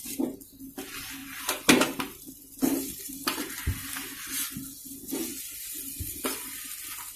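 Mashed boiled potato going into a hot kadhai of besan masala fried in a little oil, sizzling, with a spoon knocking and scraping against the pan several times.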